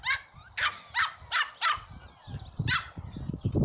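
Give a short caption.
Dog barking in a string of about a dozen short, high-pitched yaps.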